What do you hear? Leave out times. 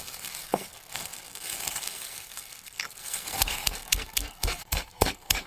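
Wooden pestle pounding spices and shallots in a stone mortar.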